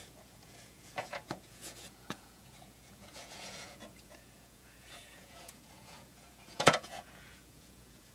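Handling noise from a plastic scale-model body being picked up and turned over: a few light clicks and knocks, some soft rubbing, and one sharper knock about six and a half seconds in.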